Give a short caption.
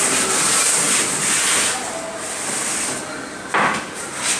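Whiteboard eraser wiping across a whiteboard in quick, even back-and-forth strokes.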